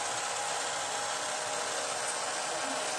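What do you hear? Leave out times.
Toy conveyor-belt sushi set's small electric motor and belt running: a steady whir with a faint constant hum.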